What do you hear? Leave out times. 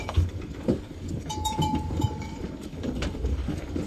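Livestock bells ringing: short, clear metal clangs a few times at irregular intervals, as bell-wearing animals move about, with scattered faint knocks.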